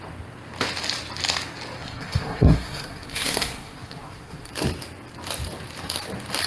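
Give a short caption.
Irregular crunching and crinkling from five-week-old puppies chewing dry kibble from a bowl.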